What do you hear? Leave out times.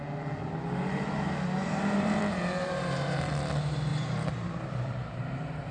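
Rally car engines revving hard, rising and falling over and over with gear changes as the cars are thrown through tight turns, with tyres squealing at times.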